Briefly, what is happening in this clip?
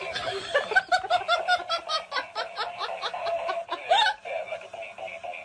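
Laughter.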